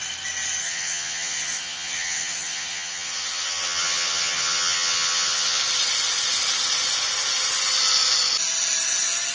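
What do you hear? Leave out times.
Electric angle grinder running with its abrasive disc grinding the teeth of a rusty steel gear: a steady motor whine over a harsh grinding hiss.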